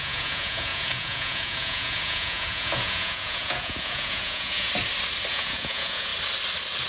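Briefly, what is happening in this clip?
Pieces of raw pork sizzling in hot oil in a nonstick wok as they are stir-fried with a plastic spatula: a steady high hiss, with the spatula knocking lightly against the pan now and then.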